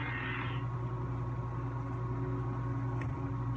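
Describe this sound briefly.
Lightsaber soundboard (Verso, smoothswing) hum playing from the hilt's speaker as a steady low drone.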